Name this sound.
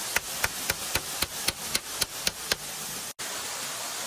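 strikes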